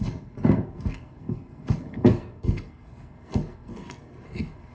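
Sourdough discard being worked into a crumbly biscuit dough in a mixing bowl: a string of irregular knocks and scrapes as the dough is stirred and pulled in from the sides.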